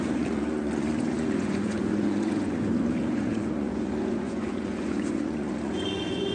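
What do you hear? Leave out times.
A motor vehicle's engine running steadily while moving through flood water on a road.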